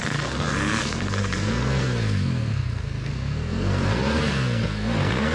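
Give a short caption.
Enduro dirt bike engine revved again and again, its pitch rising and falling in short bursts as the rider works the bike over rough, rocky ground.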